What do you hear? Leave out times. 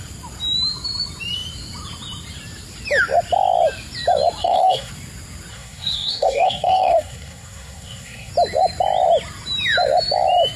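Spotted dove cooing.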